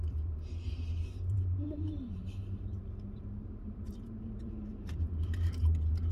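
Chewing a fried chicken sandwich, with soft mouth clicks and a short rustle about half a second in. About one and a half seconds in comes a closed-mouth hummed "mmm" that bends and then holds a low note for about three seconds, over a low steady rumble.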